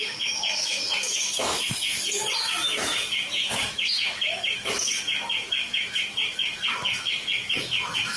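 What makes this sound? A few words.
chirping animal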